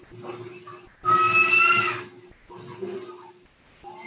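A single high-pitched, drawn-out call, like an animal's, lasting about a second partway through, over a steady low hum.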